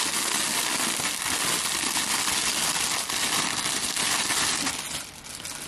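Clear plastic packaging bag crinkling and rustling as it is worked open by hand and a garment is pulled out, dying away about five seconds in.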